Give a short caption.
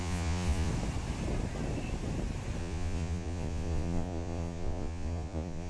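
Overflow water from a reservoir dam pouring down a small waterfall, rushing loud and steady, with wind buffeting the microphone.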